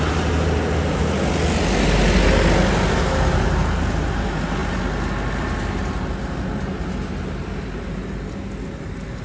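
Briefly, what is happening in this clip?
Road traffic passing.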